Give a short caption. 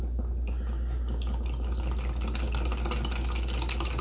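Wire whisk beating buttermilk and molasses in a glass measuring cup.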